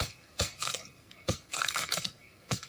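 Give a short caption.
Machete chopping into the fibrous trunk of a palm stump.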